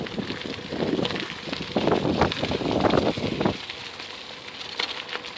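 Bicycle tyres rolling over a path of dry fallen leaves: a dense crackling and rustling that becomes fainter about three and a half seconds in.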